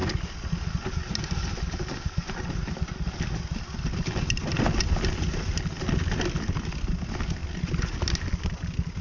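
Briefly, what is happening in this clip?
Mountain bike riding fast down a dirt forest trail: steady rush of wind on the microphone and tyre noise, with frequent knocks and rattles as the bike goes over roots and bumps.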